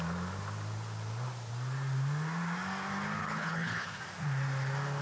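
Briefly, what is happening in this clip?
Distant rally car's engine revving hard on a gravel stage.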